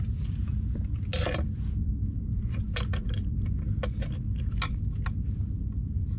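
Light metallic clicks and clinks of fishing tackle being handled by hand, scattered irregularly with small clusters, over a steady low rumble.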